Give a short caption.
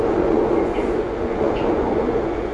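MRT Blue Line metro train running, heard inside the passenger car: a steady rumble of wheels and traction motors with a humming tone.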